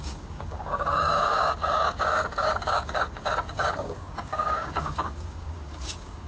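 Backyard hen calling: a loud drawn-out squawk about half a second in that breaks into rapid choppy clucks, then a shorter call about four and a half seconds in.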